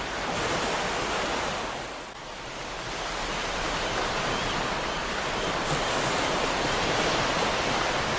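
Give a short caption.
Ocean waves washing gently on a shore: a continuous rush of surf that swells and eases.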